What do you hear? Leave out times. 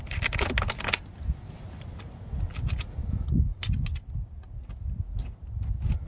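Metal hand tool clicking and scraping against the handlebar clamp bolts of a pit bike's BBR big bar kit.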